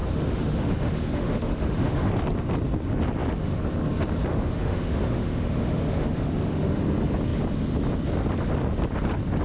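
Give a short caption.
Wind rushing over the microphone of a moving motorcycle, over the steady drone of its engine and tyres.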